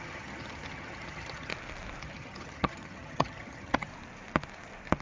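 Heavy rain falling steadily on a wet, puddled street. From about three seconds in, sharp taps come at an even pace, about two a second, louder than the rain.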